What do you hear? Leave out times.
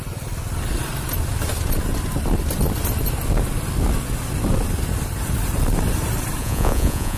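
Motorcycle running along a rough, rocky dirt track, with a steady engine rumble and frequent knocks and rattles from the bumps.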